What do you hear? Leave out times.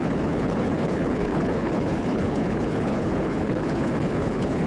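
Airliner's jet engines heard from inside the cabin during the takeoff roll.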